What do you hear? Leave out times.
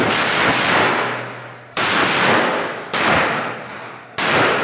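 Strings of petasan firecrackers going off in rapid, continuous runs of sharp bangs.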